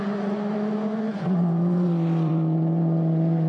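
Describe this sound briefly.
Subaru Impreza WRX rally car's engine pulling hard on a gravel stage.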